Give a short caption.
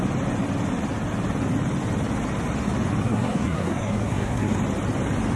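Steady, loud rumble of military helicopters flying low overhead.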